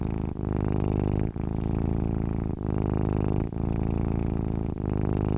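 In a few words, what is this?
cat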